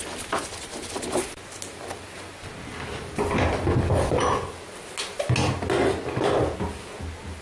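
Hand tools scraping, clicking and knocking against an aluminium motorcycle silencer held in a bench vise. The work comes in scattered light clicks, with a busier run of scraping and knocks from about a third of the way in to about two-thirds.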